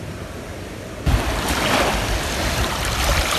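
Small sea waves washing onto a sandy beach, with wind rumbling on the microphone, starting suddenly about a second in after a quieter moment.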